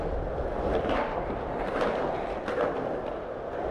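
Skateboard wheels rolling, with a few sharp clacks of the board roughly a second apart.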